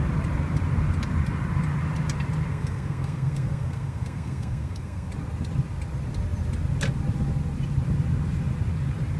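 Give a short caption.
Steady low rumble of city street traffic.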